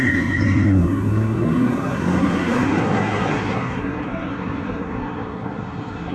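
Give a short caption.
Bugatti Chiron Super Sport's quad-turbo W16 engine at full throttle in a top-speed run, climbing in pitch through several gear changes.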